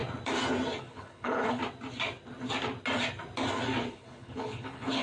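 Steel spoon scraping and stirring peanuts through hot salt in a kadhai during dry roasting, in a series of irregular gritty scraping strokes with the peanuts and salt rattling against the pan.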